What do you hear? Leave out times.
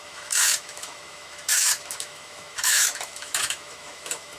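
Handheld tape runner rolled across the back of a sheet of paper in about five short strokes.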